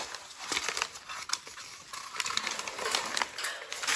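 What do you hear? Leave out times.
Newspaper liners crinkling and rustling in irregular crackles as they are pulled out of a plastic bird-cage tray and rolled up.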